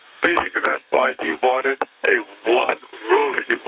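Speech only: continuous talk-radio speech with a narrow, telephone-like sound.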